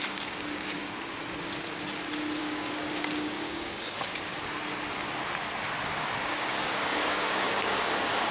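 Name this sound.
dry leaves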